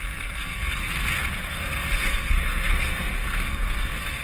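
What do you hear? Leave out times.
Steady hiss of snow under a skier or snowboarder gliding down a packed snow track, with low wind rumble buffeting the action camera's microphone.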